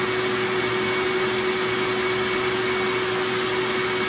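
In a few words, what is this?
electric motor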